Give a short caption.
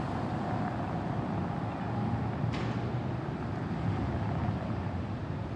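BMW i8 hybrid sports car accelerating away.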